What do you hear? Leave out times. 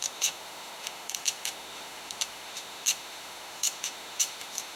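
Squirrel call made with two quarters: the ridged edge of one quarter is worked against the other, held cupped in the hand like a drum head, to imitate a squirrel's teeth gnawing on a nut hull.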